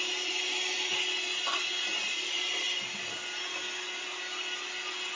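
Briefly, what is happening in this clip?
Electric hand mixer running steadily, its beaters whisking butter cake batter in a stainless steel bowl.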